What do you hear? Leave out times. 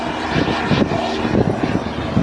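Jet aircraft flying overhead.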